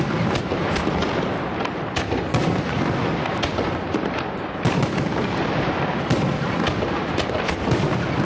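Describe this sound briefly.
Fireworks display.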